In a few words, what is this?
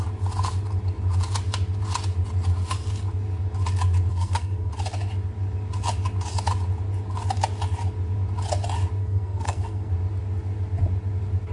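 vegetable corer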